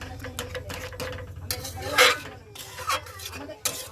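A metal spatula scraping and knocking against a metal pan while stirring thick dal into the fried masala, in a run of uneven strokes with the loudest clatter about halfway through.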